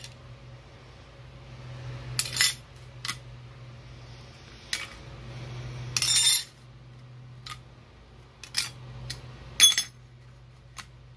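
Steel clutch plates and friction discs from a 2006 Honda Odyssey automatic transmission's clutch pack clink against each other as they are handled and set down. There is a scattering of short metal clinks, with the longest cluster about midway, over a steady low hum.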